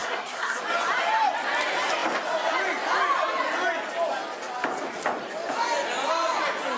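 Crowd of spectators at a cage fight, many voices shouting and talking over one another, with a sharp knock a little past four and a half seconds in.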